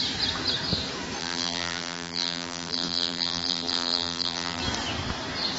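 A small bird chirping in quick runs of short high notes, the longest run a little past the middle, over a faint steady low hum.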